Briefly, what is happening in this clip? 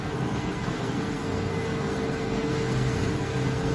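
Steady mechanical hum with a faint constant tone, unchanging throughout.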